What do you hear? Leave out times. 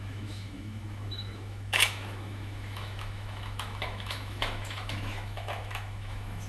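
Press photographers' camera shutters clicking.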